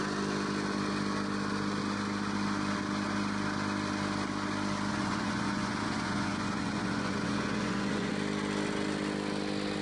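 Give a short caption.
Freshly restored Lawn-Boy 6255 'bricktop' mower's two-stroke engine running at a steady speed.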